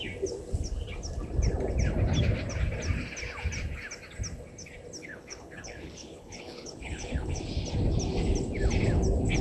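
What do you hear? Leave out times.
Outdoor bush ambience.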